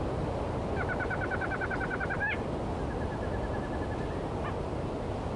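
An animal calling in a rapid trill of evenly spaced notes, about ten a second for a second and a half, ending in a sharp upward note. A fainter, faster trill and a single short note follow, over a steady hiss of wind.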